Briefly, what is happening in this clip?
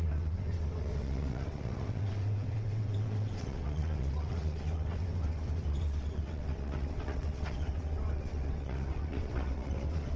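Volvo B7TL double-decker bus under way, its diesel engine and driveline heard from inside the lower saloon.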